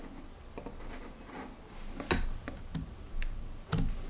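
A handful of separate sharp clicks from a computer mouse and keyboard being worked, the loudest about two and four seconds in.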